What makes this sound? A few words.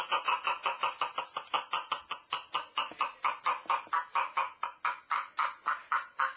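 laughter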